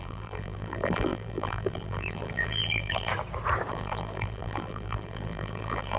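Light knocks and clinks of camp gear being handled as a man helps himself to coffee, the loudest about half a second in, with a few short bird chirps around two and a half seconds in.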